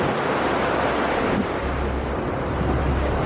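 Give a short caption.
Wind buffeting the microphone in gusts over a steady rush of water aboard a moving river ferry.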